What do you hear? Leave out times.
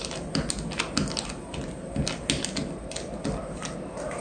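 Glue stick rubbed and dabbed over folded coloured paper, with the paper pieces handled, making faint, irregular soft ticks and rustles.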